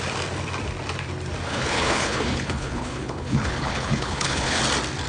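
Dry cereal pouring from a cardboard box into a bowl, a faint rattling patter that comes in several spurts as the box is tipped.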